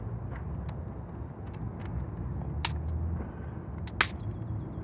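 Wind on the microphone making a steady low rumble, with a few sharp knocks and snaps of dry sticks being gathered for firewood. The loudest snap comes about four seconds in.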